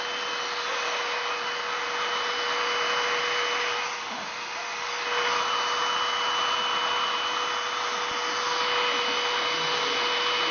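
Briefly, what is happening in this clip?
Handheld electric hair dryer running.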